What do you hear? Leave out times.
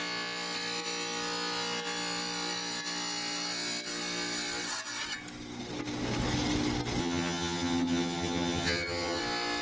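Wet tile saw running, its diamond blade grinding through a glass beer bottle as the bottle is turned against it: a steady, high whining grind.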